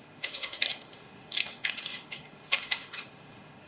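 Computer keyboard keys clicking in four short bursts of a few keystrokes each, about a second apart.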